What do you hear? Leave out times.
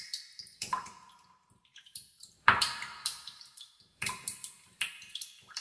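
Water drops dripping irregularly into a pool in a cave, with echo.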